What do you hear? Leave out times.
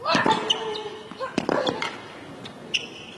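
Tennis rally on a hard court.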